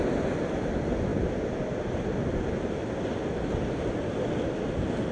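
Whitewater rapids rushing and churning around an inflatable raft, a loud, steady wash of turbulent river water heard up close from the raft.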